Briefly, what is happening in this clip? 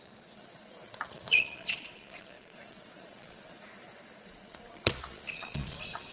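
Table tennis rallies: the celluloid ball clicks quickly off the rackets and the table in a long rally, and a short rally follows later.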